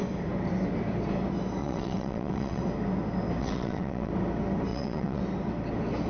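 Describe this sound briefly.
Diesel railcar running along the line, heard from inside the carriage: a steady engine drone and rumble with wheels clicking over rail joints, and a few brief high wheel squeals.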